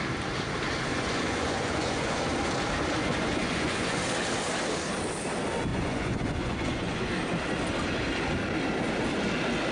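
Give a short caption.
FS 625 steam locomotive and its vintage carriages approaching and running past.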